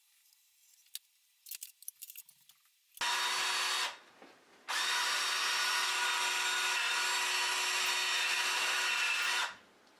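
Handheld power drill boring into a wall: a short run of about a second, a brief pause, then about five seconds of steady running at one pitch. The bit is not getting through, which the driller takes for solid concrete behind the wall. A few faint clicks of handling come before it.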